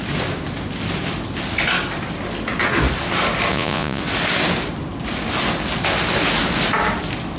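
Clear plastic bag crinkling and rustling in irregular bursts as it is pulled off a pool-cleaning robot, loudest about four and a half seconds in.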